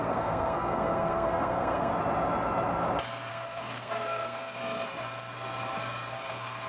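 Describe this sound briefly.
Large Tesla coil firing.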